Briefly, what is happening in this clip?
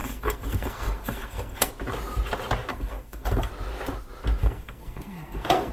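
Paper towel wiping the inside of a hot-air popcorn popper.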